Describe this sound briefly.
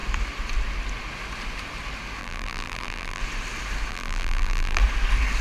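Fast, high-water whitewater river rushing and churning steadily around a kayak, swelling and easing. A low rumble of wind buffeting the action camera's microphone runs underneath.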